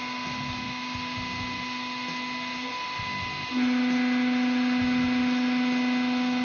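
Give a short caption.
100-ton hydraulic press's pump motor running with a steady hum while the blade moves.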